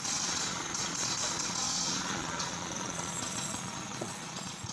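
Engine of a small truck loaded with teak logs, running as the truck moves off along a dirt forest track. The sound fades gradually over the second half.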